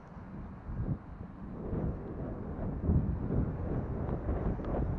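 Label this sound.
wind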